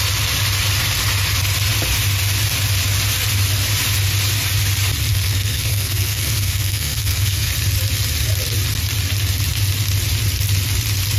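Fried rice sizzling steadily in a frying pan over a portable butane gas stove, an even hiss throughout.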